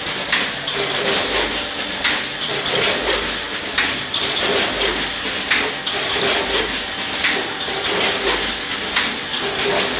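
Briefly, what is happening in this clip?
Multihead weigher and horizontal bagging machine packing small MSG granules.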